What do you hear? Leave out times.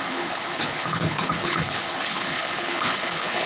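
Sliced carrots and onions sizzling in hot oil in a kadai, stirred with a metal slotted spoon that clicks and scrapes against the pan.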